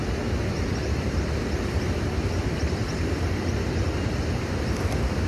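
Steady low rumble of wind on the microphone, with faint high ticks about twice a second.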